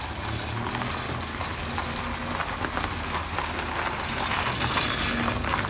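A 1991 Toyota Corolla driving off slowly across loose gravel: a low, steady engine hum with many small crunching clicks of stones under the tyres.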